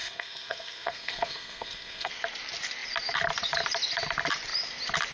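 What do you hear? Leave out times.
Mountain bike ridden along a dirt singletrack.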